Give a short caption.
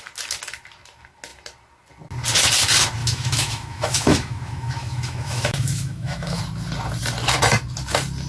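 Bubble-wrap and cardboard packaging crinkling and rustling in the hands, on and off, with sharp clicks and taps as the box is handled and opened.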